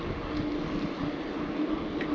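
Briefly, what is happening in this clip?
Wind buffeting the microphone of a camera on a mountain bike, mixed with the rumble of the tyres rolling on asphalt and a steady hum.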